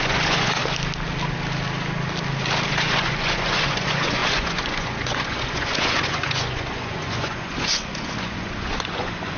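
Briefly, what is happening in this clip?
Kohlrabi plants being pulled out of damp soil and handled: leaves rustling and roots tearing in a run of crackles and snaps.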